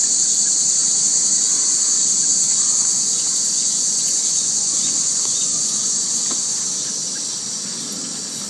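Steady, high-pitched chorus of insects chirring in the background, holding evenly and fading slightly near the end.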